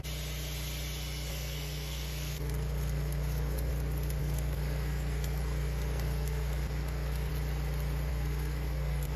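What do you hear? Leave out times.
Miller Trailblazer engine-driven welder's engine running steadily, its note stepping up and down several times.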